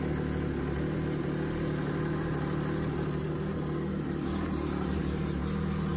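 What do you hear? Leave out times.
Freshly rebuilt engine of a 2016 Yamaha VX personal watercraft running steadily out of the water, cooled by a garden hose, during its post-rebuild function test.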